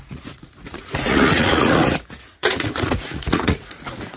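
A taped cardboard shipping box being torn open by hand. About a second in, there is a loud tearing noise of about a second as the packing tape rips from the cardboard, followed by scrapes and several sharp knocks as the flaps are pulled back.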